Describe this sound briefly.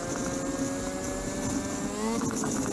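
Motorcycle engine running under way, heard from on the bike.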